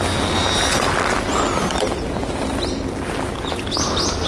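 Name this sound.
bird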